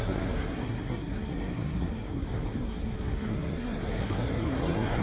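Surf breaking and washing up the sand, with wind buffeting the microphone in a steady low rumble.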